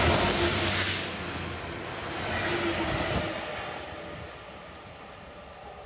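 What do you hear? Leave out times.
A diesel locomotive passes at speed.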